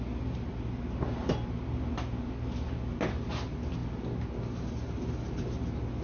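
Ground black pepper being shaken from a shaker over a pot of pasta: a quick run of light rattling taps for about two seconds near the end. Before it come a few scattered clicks and knocks, the loudest just after three seconds in, over a steady low hum.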